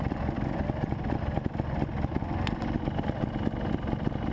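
Trials motorcycle engine idling steadily, with a single sharp tick about two and a half seconds in.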